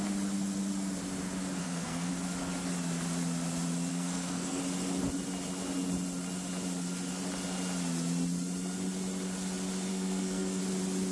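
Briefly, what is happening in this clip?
Kawasaki Ultra 310 LX-S jet ski's supercharged four-cylinder engine running steadily, its pitch dipping briefly a few times as the throttle changes.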